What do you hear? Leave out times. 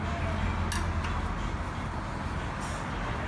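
A few light metallic clinks from hand work at a car's oil drain pan.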